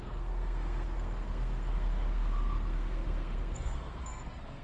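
A car driving along the street, engine and tyre rumble swelling to its loudest around the middle and then easing off.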